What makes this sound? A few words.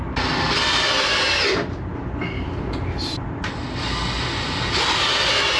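power drill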